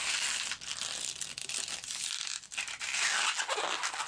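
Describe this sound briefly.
A 260 latex twisting balloon being handled and twisted: the rubber rubs and squeaks against the fingers and the other bubbles in a steady rustle as a small bubble is twisted in.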